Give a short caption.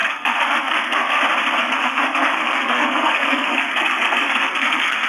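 Loud steady rushing noise with a few short knocks, as items are pulled out of a store cabinet.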